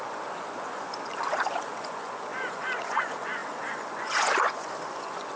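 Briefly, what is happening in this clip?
Sea waves washing onto a sandy beach, a steady surf hiss with brief louder splashes now and then.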